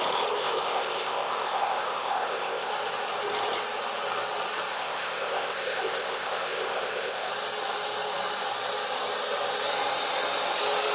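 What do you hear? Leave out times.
DeWalt 20V MAX Atomic DCS377 compact cordless bandsaw running steadily.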